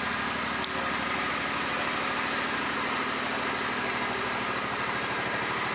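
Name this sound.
motorcycle engine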